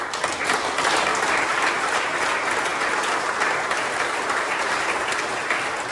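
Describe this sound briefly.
Audience applauding: the clapping breaks out suddenly and slowly dies down.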